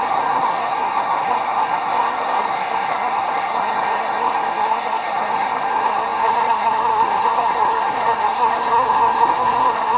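Heat gun blowing steadily, a constant rush of air with a steady motor hum, as it shrinks heat-shrink wire connectors to seal them.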